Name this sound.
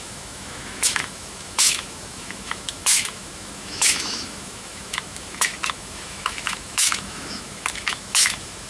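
spray bottle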